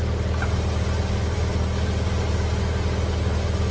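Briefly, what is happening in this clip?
Steady low mechanical hum with no change in pitch or level, a motor-like drone in the kitchen background; no stirring or utensil clinks.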